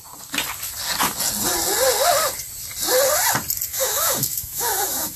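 Flexible toothed vinyl track being pressed by hand into place along a porch post, giving a zipper-like rasp with a string of short rising-and-falling squeaks. There is a sharp click at the start.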